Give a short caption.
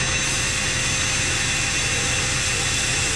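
Abrasive media blasting in a blast cabinet: compressed air and grit hiss steadily from the blast gun as the part is stripped.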